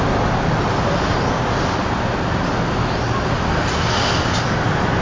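Steady background rumble and hiss of a busy shop, like traffic noise, with a couple of faint clicks about three and a half seconds in.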